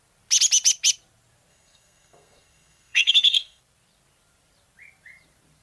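Green leafbird (cucak ijo) calling: two quick bursts of about five sharp, high notes each, some two and a half seconds apart, then two faint short notes near the end.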